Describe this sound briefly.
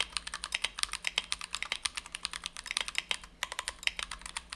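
Mechanical keyboard typing on a Tofu 60 with a brass plate, lubed and filmed Everglide Dark Jade tactile switches and PBT OEM-profile keycaps.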